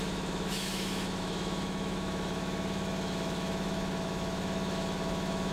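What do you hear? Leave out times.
Keihan electric commuter train pulling into the station and coming to a stand, with a steady high whine over the running noise.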